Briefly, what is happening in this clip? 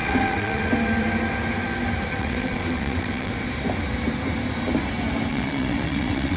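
Trenord regional passenger train running past at speed: a steady rumble of wheels rolling on the rails.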